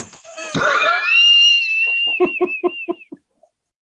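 People laughing hard: a high, squealing laugh held for over a second, breaking into a run of short, even laugh pulses, then cutting off to silence about three seconds in.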